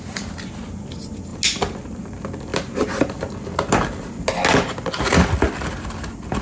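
Thin cardboard gift box being handled and opened by hand: scattered sharp clicks and scrapes of card as the flaps are pulled open, the loudest two about five seconds in.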